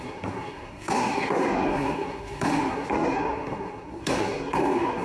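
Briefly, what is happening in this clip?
Tennis ball hit with a racket against a practice wall, with two-handed backhands.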